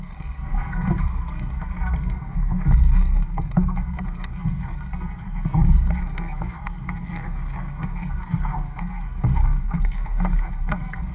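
Water rushing and splashing along an outrigger canoe as the crew paddles, surging every second or two with the strokes, with wind buffeting the microphone.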